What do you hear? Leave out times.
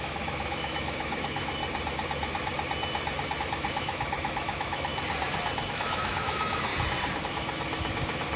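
Double-turret slant-bed CNC turning-milling lathe running: a steady machine hum with a faint high tone pulsing on and off, as the tool turret slides toward the workpiece.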